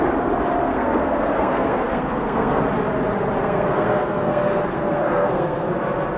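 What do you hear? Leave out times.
Boeing 787-9 Dreamliner's GEnx turbofans at takeoff thrust on a departure climb-out: a loud jet roar with a whining tone that slowly falls in pitch.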